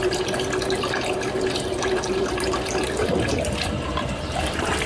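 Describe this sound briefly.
Electrolux Turbo Economia LTD06 top-load washing machine filling its tub with water for the fabric-softener rinse.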